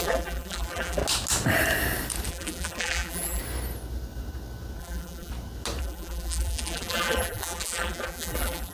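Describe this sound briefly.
Scattered light clicks and short scrapes of small metal lock-picking tools being handled at a Medeco lock cylinder held in a bench vise, over a low steady hum.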